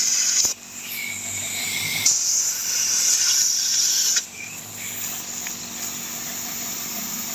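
Compressed air hissing out of a blow nozzle in bursts. It cuts off under half a second in, comes back with a thin whistle, then blows hard again until it stops about four seconds in.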